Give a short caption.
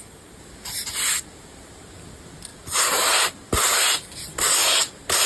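Brush strokes of gold paint on a styrofoam star.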